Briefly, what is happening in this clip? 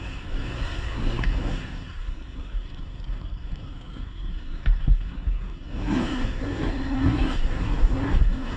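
Off-road dirt bike engine revving up and down over and over as the rider works the throttle on a steep dirt trail climb.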